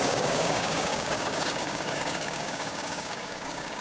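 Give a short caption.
An engineless soap box car rolls past downhill on asphalt.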